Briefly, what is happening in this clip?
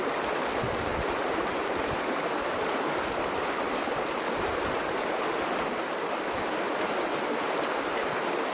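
Shallow mountain stream running over stones and gravel, a steady rush of water.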